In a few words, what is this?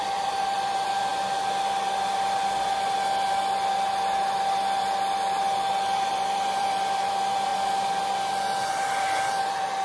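hair dryer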